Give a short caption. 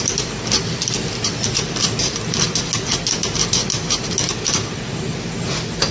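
Steel tools and die parts clinking and clanking against the metal die box of a hose crimping machine during a die change.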